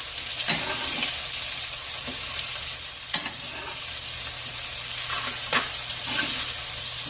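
Burger patties sizzling steadily on a stovetop griddle. A few sharp clicks and scrapes come from a metal spatula lifting the patties off the griddle.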